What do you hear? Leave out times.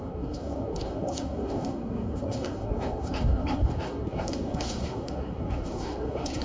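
A small Maltese dog panting.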